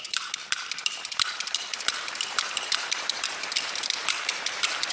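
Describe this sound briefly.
Two performers playing Chinese bamboo clappers (kuaiban) together.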